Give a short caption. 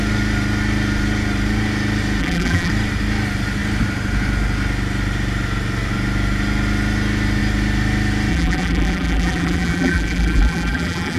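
ATV engine running steadily while riding over a rocky dirt trail, with a faint whine that slowly rises and falls with speed.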